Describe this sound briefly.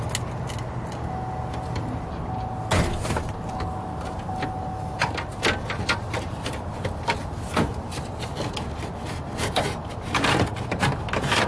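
Plastic dash trim bezel of a 2005 Chevy Silverado being pulled loose by hand, with a string of irregular clicks, knocks and rattles as its clips let go.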